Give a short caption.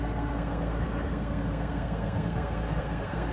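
Combine harvester engine running steadily, a loud low hum, while the machine unloads threshed rice into sacks.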